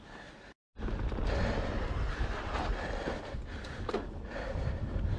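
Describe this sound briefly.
Mountain bike rolling along a leaf-covered dirt trail, with wind rumbling on the handlebar camera's microphone, tyres running over leaves and dirt, and the bike rattling and clicking over bumps.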